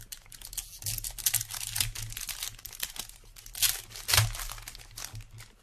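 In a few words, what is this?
card pack wrapper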